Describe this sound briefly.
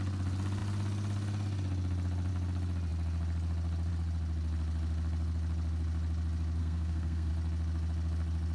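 Rock crawler's engine running at low, steady revs under load as the buggy crawls up a steep rock slab.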